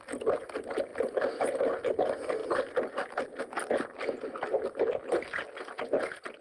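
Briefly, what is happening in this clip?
Close-miked wet chewing of cooked octopus tentacle: a dense stream of small, sticky smacking clicks, broken by a few brief pauses.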